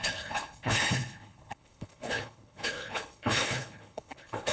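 Plastic toilet seat knocking and scraping against the ceramic toilet bowl in a series of short clatters as someone stuck to it struggles to stand up.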